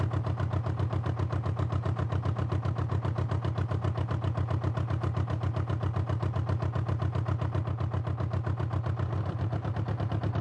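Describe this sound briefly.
A canal narrowboat's diesel engine heard on board, running steadily with a fast, even pulse.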